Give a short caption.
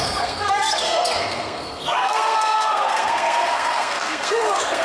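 A basketball being dribbled and bounced on a hardwood court amid players' shouts and crowd voices, echoing in a large sports hall.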